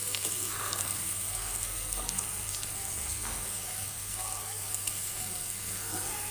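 Chopped onions frying in hot oil in a steel pan: a soft, steady sizzle with faint scattered crackles.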